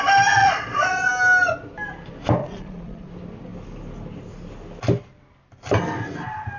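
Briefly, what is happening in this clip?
Knife chopping carrot and potato on a wooden chopping board, in sharp irregular strokes.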